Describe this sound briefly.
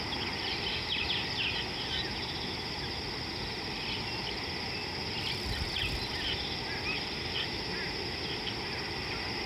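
Steady high-pitched insect drone with many short bird chirps scattered over it.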